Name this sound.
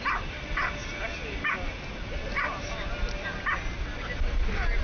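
dog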